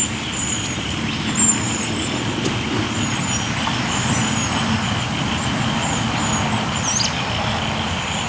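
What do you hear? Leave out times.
Outdoor ambience: small birds chirping in short, high calls scattered throughout, over a steady insect drone and a low background rumble.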